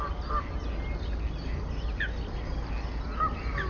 Huldenberg, Belgium - Grootbroek swamp
Grootbroek is a swamp and a pond, located in Sint-Agatha-Rode and Sint-Joris-Weert. I immediately thought that the place must be charming : all that life abounding in the swamps ! I was wrong. Indeed many birds were present on the pond, but another kind of bird was there : the plane. This place is absolutely drowned by the Zaventem takeoffs. I went there very early on the morning only for Grootbroek. I said to myself : do I leave immediately ? No, I must talk about this horror, the great nature and the carnage airport. Ornithologists have to know it, the main volatile here is the plane. Sounds on the pond : Canada geese, Mallard ducks, Kingfisher, Waterfowl, Common Moorhen, Eurasian Coot, Mute swans. On the woods : Common Chiffchaff, Common Chaffinch, Common Blackbird. There's an unknown bird, very near each time, probably a Meadow Pipit.